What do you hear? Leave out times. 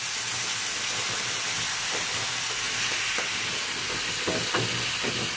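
A few clinks of metal pans.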